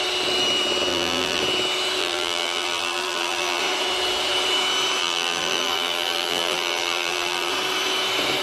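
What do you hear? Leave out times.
Electric hand mixer running steadily, its beaters whipping a thick white cream in a stainless steel bowl.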